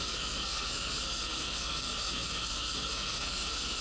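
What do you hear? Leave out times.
Steady hissing cabin noise inside a standing city bus, from the air-conditioning fans and the idling engine, with three brief sharp clicks scattered through it.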